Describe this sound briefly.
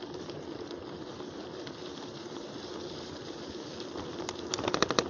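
Bicycle on the move: a steady rush of tyre and wind noise.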